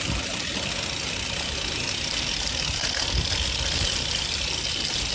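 Bicycle rolling over cobblestones: a steady rumble and rattle from the tyres and frame, with one sharp click about three seconds in.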